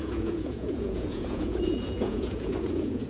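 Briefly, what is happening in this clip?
A flock of domestic pigeons cooing, many low coos overlapping without a break, with a few short high chirps now and then.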